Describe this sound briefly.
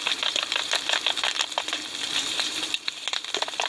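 Quick repeated clicks and scrapes of a spoon stirring egg-and-banana pancake batter in a plastic bowl.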